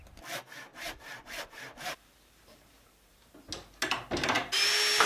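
Timber being sawn by hand: a run of quick, even saw strokes, about five a second. After a pause come a few more strokes, then a loud steady noise with a held whine near the end that cuts off suddenly.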